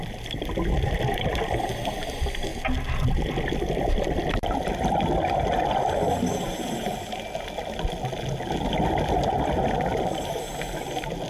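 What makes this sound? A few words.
scuba bubbles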